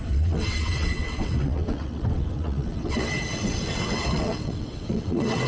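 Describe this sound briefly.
Train running on the rails with a constant low rumble. A high, steady squeal of the wheels against the rail comes and goes several times, typical of steel wheel flanges rubbing on curves.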